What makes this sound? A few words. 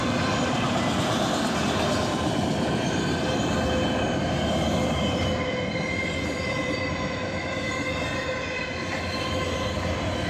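freight train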